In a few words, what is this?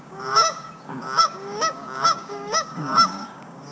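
goose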